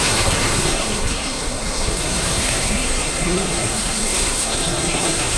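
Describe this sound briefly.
Woodland ambience at dusk. Insects trill in repeated pulsed bursts over a steady high insect drone, with a few short bird chirps among them.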